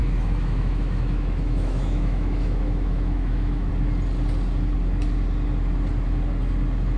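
An engine or machine running steadily: a constant low drone with an even hum.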